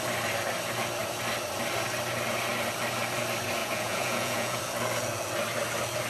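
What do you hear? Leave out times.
Oster countertop blender's motor running steadily, blending a thin chocolate-milk liqueur mix, with a constant hum.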